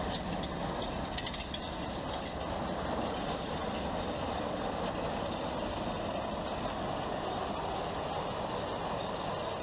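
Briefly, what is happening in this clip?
Class 56 and Class 33 diesel locomotives moving slowly past with a coach, their engines running with a steady drone.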